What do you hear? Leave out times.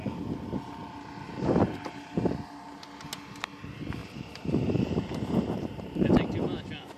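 Indistinct, muffled talk from people nearby over a steady engine hum, with some wind on the microphone.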